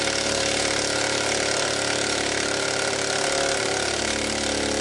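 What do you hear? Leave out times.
Handheld power tool motor running steadily, backing out a tight 10 mm bolt.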